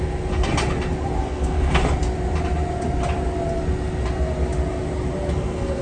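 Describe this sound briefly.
City bus heard from inside the cabin while driving.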